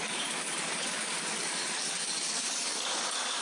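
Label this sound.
engine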